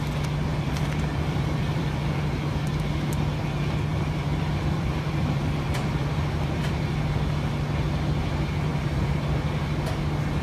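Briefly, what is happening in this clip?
Steady low machinery hum of laundromat machines over an even background noise, with a few faint light ticks.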